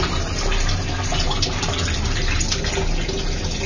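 A thin stream of water falling into an aquaponics fish tank, splashing steadily on the water surface: the system's recirculated water returning to the tank.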